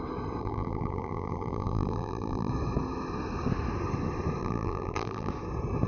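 LiuGong crawler excavator's diesel engine running under load as it swings its boom and lowers its bucket into the dirt, with a short sharp click about five seconds in.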